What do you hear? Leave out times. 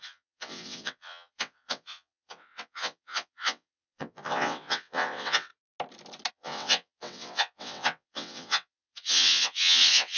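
Magnetic balls clicking and clacking as rows of them are snapped together and pressed into a slab: a quick, uneven series of sharp clicks.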